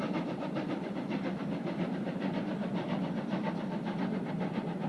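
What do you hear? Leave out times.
Steam-hauled train running along the line.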